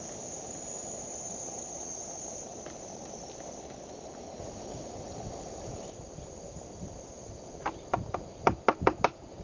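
Insects shrilling steadily. Near the end comes a quick, uneven run of about eight sharp taps: an egg being knocked against the rim of a small metal bowl to crack it.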